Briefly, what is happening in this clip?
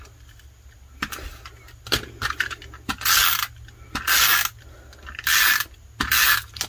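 Paper being handled with a few light clicks.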